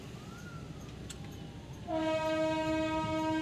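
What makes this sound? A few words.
train horn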